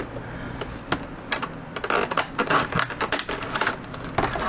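Clear plastic packaging crinkling and rustling as it is handled and pulled off a toothbrush box, with irregular sharp crackles and clicks.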